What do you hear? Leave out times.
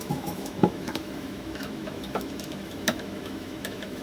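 Scattered small clicks and taps of hands handling the scooter's rear brake caliper, brake cable and fender, over a steady low hum.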